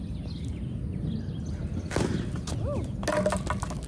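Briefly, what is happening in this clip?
Yellow plastic wiffle bat hitting a wiffle ball with one sharp crack.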